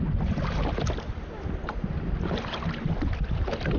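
Wind rumbling on the microphone over water slapping against a kayak hull on a choppy lake, with a few light clicks and knocks.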